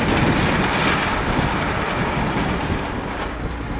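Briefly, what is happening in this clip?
Large crawler bulldozer's diesel engine running steadily while the machine works earth and stone, with a dense clatter of knocks over the drone.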